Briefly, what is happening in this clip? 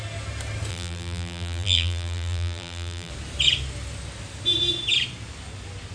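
Budgerigars chirping.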